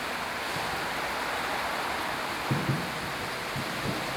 Střelecká, Ústí nad Labem-město-Ústí nad Labem-centrum, Czechia - Bílina soundscape, cars and trains
Under the highway next to the firth of the Bilina river.